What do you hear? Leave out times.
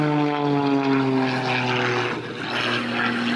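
Propeller airplane engine flying past.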